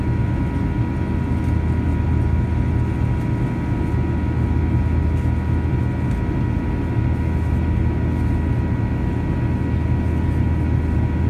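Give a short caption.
Cabin noise of a Boeing 737-800 climbing out, with its CFM56-7B turbofan engine heard from a seat by the wing: a steady low rumble with a few constant whining tones over it.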